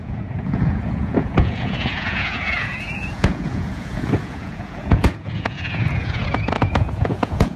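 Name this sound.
fireworks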